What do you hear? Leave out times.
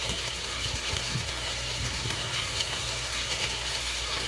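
Cubed raw chicken breast frying in olive oil in a pan, a steady sizzle.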